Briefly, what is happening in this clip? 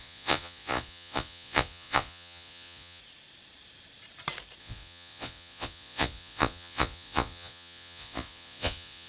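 Wood being chopped with a bladed hand tool.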